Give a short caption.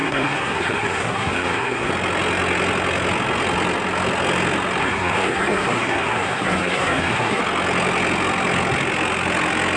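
Tractor engine sound running steadily at idle.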